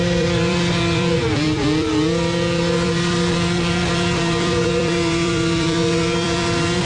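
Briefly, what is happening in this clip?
Many dirt bike engines running together in a slow-moving pack, a mix of idling and throttle blips. After a cut, one dirt bike engine is held at high revs, its pitch steady apart from two short dips.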